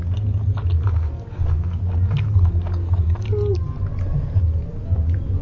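Close-miked chewing with many small wet mouth clicks and smacks, over a steady low hum.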